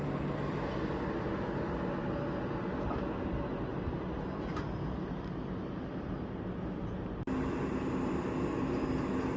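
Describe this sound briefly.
Passenger train at the station platform, running with a steady mechanical hum.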